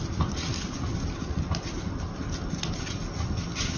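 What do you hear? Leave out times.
Wood fire burning: scattered sharp crackles and pops over a low, steady rumble of flame.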